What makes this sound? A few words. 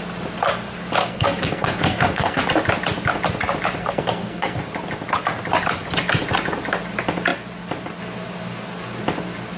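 slime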